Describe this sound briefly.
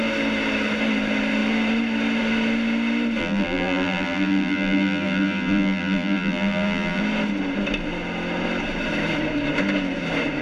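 BMW 2002 race car's four-cylinder engine heard from inside the stripped cabin under racing load, its note repeatedly climbing under acceleration and dropping at gear changes and lifts. The engine is being short-shifted to manage overheating.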